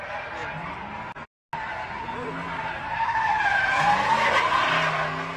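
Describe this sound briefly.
A Ford Mustang's engine revving up and down while its rear tyres squeal in sustained, wavering screeches as it spins donuts.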